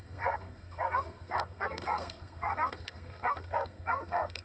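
Hog-hunting bay dogs barking repeatedly at a cornered boar hog, about two barks a second: baying, holding the hog at bay.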